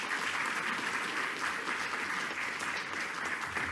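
Audience applauding, many hands clapping steadily at the end of a talk.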